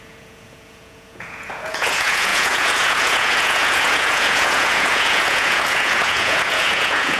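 Audience applauding. It starts about one and a half seconds in, holds steady, and dies away near the end.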